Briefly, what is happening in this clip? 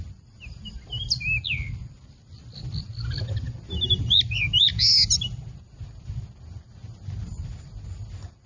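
Magpie-robin singing: varied whistles, chirps and short warbled phrases in bouts with brief pauses between them.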